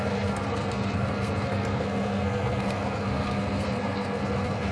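Chicken pieces sizzling and crackling in a hot frying pan as they are turned with metal tongs, over a steady low hum.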